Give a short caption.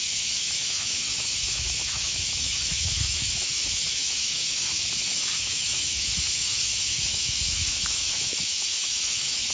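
Steady high hiss of outdoor background noise, with soft rustles and low rumbles coming and going underneath.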